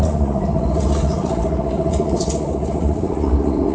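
Electric passenger train moving slowly, heard from inside the car: a steady low rumble with a constant hum, and a couple of light clicks.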